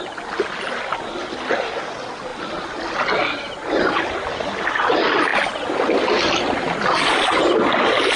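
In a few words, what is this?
footsteps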